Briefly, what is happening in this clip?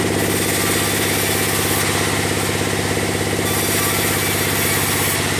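Log band sawmill running steadily with a constant low hum while its blade saws logs into square beams.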